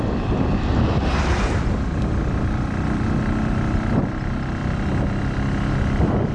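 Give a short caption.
The running engine of the vehicle carrying the camera, with road and wind noise. The engine pitch rises and falls as the speed changes, and there are short whooshes a few times.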